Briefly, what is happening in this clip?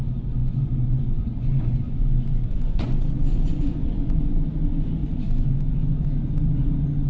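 Deep, steady rumble aboard an oil tanker driving into heavy seas.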